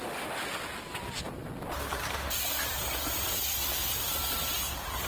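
Wind buffeting the microphone in a skydiving freefall, cutting off abruptly about one and a half seconds in to a steady hiss with a low rumble underneath.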